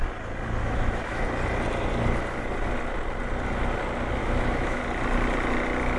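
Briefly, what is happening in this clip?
Adventure motorcycle engine running under way, with wind and road rush over the microphone.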